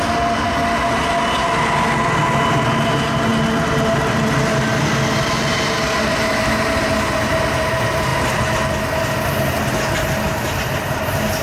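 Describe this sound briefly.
Diesel freight train passing.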